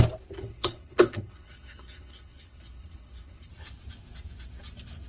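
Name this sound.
paper towel rubbing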